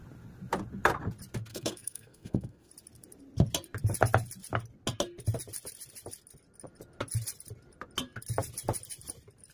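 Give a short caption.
Steel kitchen utensils clinking, knocking and scraping against pans and a stove, in many short irregular strikes.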